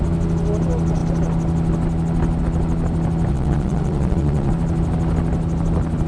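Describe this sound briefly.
AutoGyro MTOsport gyroplane's engine and pusher propeller droning steadily, heard from the open cockpit with wind rushing past.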